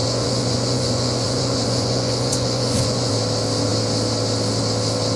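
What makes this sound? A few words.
hum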